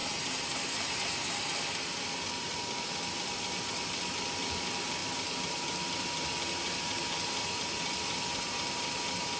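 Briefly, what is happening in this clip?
Vertical band sawmill running and sawing through a teak log: a steady mechanical noise with a thin whine running through it as the blade cuts a thick plank.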